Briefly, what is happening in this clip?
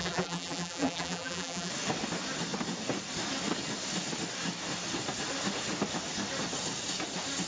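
GWR 5600-class 0-6-2T steam tank engine 5643 pulling away with its train, heard from the leading carriage: a steady hiss of steam with a clatter of wheels clicking over rail joints.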